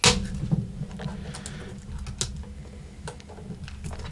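Fingers handling a clear plastic box and picking at the seal sticker on its edge: one sharp click about a quarter second in, then scattered light clicks and ticks.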